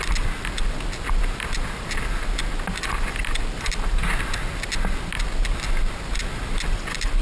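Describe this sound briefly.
Mountain bike ridden over rough ground.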